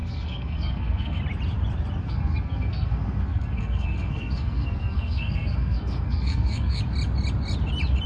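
Several small birds chirping, with many short, quick downward-sliding calls that come thicker and busier in the second half, over a steady low rumble.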